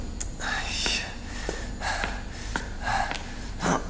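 A person whispering softly in short, breathy phrases.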